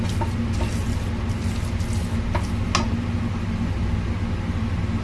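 Plastic spatula stirring and scraping a thick grated-radish and rice-flour batter in a wok, heard as a few soft scrapes and clicks over a steady low hum.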